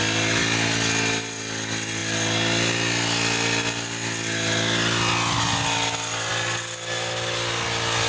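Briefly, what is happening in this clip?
Small two-stroke petrol engine of a backpack brush cutter with a wheat-reaping blade, running at high speed while cutting standing wheat.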